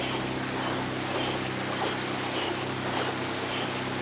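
Steady hum of a motorboat engine keeping pace, with the rhythmic splash of sprint kayak paddle strokes at about two a second, a racing cadence of around 110 strokes a minute.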